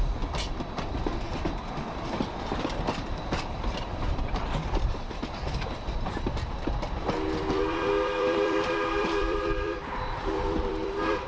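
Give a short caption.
Former Alaska Railroad 152 narrow-gauge steam locomotive and its train rolling along with a steady rhythmic clicking.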